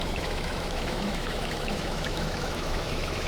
pond, Taizoin, zen garden, Kyoto - small bridge, golden fishes
blowing bubbles ... want to swallow swinging colorful microphones
Kyoto Prefecture, Japan, 4 November 2014